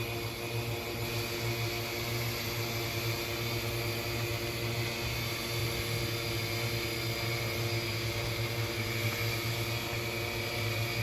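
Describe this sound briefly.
Multirotor drone hovering, its propellers and motors giving a steady whirring hum made of several steady tones over a hiss.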